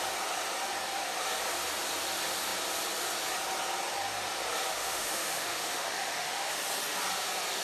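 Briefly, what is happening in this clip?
Handheld hair dryer running steadily, blowing onto hair wrapped around a round brush.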